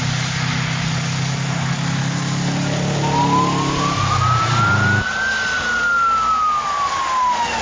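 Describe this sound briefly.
Rally cars driving past on a wet road in heavy rain, engines running under a steady hiss of rain and tyre spray.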